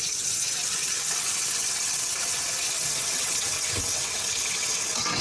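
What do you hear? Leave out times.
A large stainless pot of eggs at a rolling boil, bubbling with small knocks as the eggs jostle. After a short gap, a tap runs with a steady hiss.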